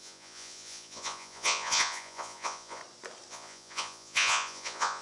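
Slime in a plastic cup being mixed with activator: a run of sharp, sticky clicks and taps, loudest about one and a half seconds in and again near the end.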